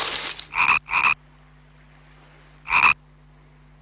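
A frog croaking three times, two calls close together about a second in and a third near three seconds in, after a noise that fades out at the start.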